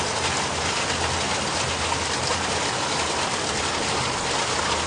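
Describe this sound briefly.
Water running and trickling steadily.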